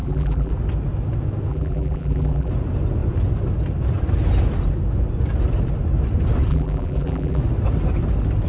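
Kenworth T680 semi-truck running at highway speed, heard from inside the cab: a steady low engine drone mixed with tyre and road noise.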